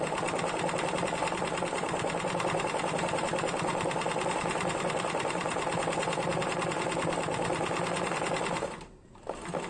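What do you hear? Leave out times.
Janome 813 sewing machine stitching fast and steadily as the hooped fabric is moved by hand for machine embroidery.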